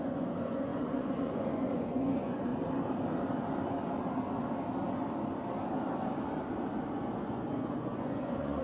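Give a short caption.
Handheld butane torch burning with its blue flame turned up, a steady rushing hiss as it is passed over a wet acrylic pour.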